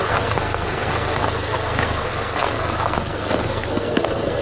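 A vehicle engine idling steadily, a low even rumble under constant background noise, with a few faint light clicks.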